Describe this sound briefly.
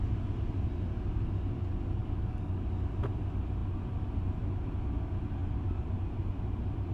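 Steady low rumble of a tugboat's diesel engines and churning propeller wash as the boat pulls away, fading slightly.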